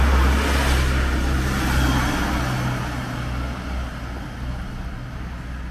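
A motor vehicle driving past, its engine rumble and road noise loudest in the first second or two and then fading away.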